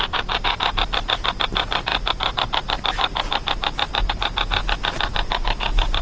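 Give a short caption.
Spirit box app on a smartphone sweeping, a rapid, regular chopping of static played through the phone's speaker.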